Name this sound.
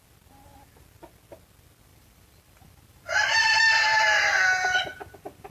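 rooster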